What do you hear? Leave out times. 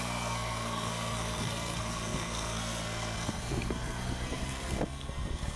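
Suzuki FZ50 moped's small two-stroke engine running under way, its pitch rising gently as the moped picks up speed.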